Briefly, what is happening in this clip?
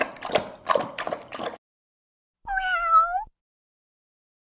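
Domestic cat sounds.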